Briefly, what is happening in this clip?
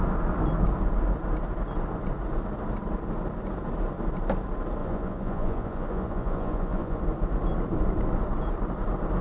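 Car driving along an expressway, heard from inside the cabin: a steady rumble of tyre and engine noise with small swells.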